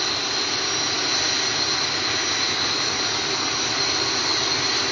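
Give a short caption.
Red Arrows BAE Hawk T1 jets' Adour turbofan engines running at taxi power, a steady high-pitched turbine whine over a constant jet rush.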